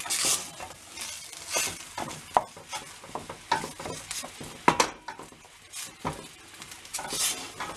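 Wooden spoon stirring and pressing thick fried potato mash in a stainless steel pot, with irregular scrapes and knocks against the pot, the loudest about four and a half seconds in. Sizzling from the pan sits underneath.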